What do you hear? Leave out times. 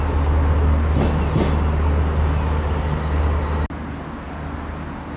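Irish Rail trains at a station.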